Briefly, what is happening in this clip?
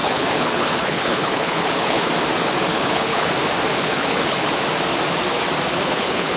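Water of a rocky cascade rushing steadily.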